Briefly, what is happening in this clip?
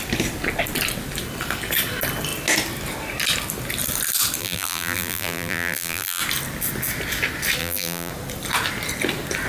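Close-miked eating sounds of a man eating rice and chicken curry by hand: chewing with short wet mouth clicks and smacks in irregular bursts.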